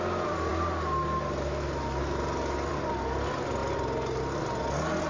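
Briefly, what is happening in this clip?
Hustler Trimstar 52-inch walk-behind mower's engine running steadily under mowing load, its pitch wavering slightly up and down.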